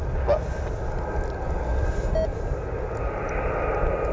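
Boeing 757-300 jet airliner on final approach, its engines a steady rumble and hiss that grows slightly louder in the second half as the aircraft draws nearer.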